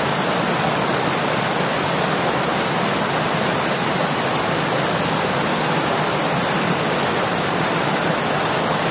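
Small creek running over rocks: a steady rush of flowing water close by, unchanging throughout.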